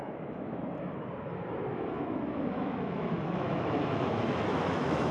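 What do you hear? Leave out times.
Jet roar of a Boeing 727's three Pratt & Whitney JT8D turbofan engines as the airliner flies a low approach, gear down, low overhead. It grows steadily louder as the jet closes in and passes over.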